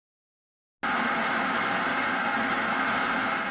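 A steady hiss with a hum of several held tones, cutting in abruptly out of silence about a second in.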